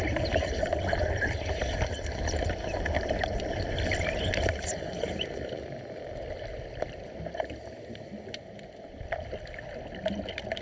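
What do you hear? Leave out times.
Underwater electric arc at the electrode tip, crackling and bubbling loudly as it burns.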